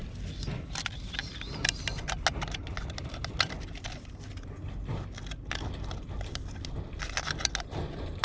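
Irregular sharp clicks and rattles over a steady low rumble, with the loudest click just before the end.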